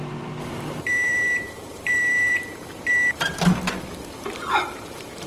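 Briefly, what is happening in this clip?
Microwave oven: a short button beep.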